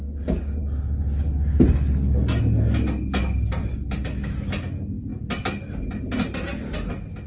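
Freestanding metal dip bars clicking and knocking under a person's shifting weight during dips. The knocks come irregularly, one loud knock about two seconds in, over a steady low hum.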